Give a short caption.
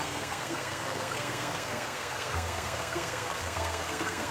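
Small mountain stream flowing steadily: a constant rush of water over stones.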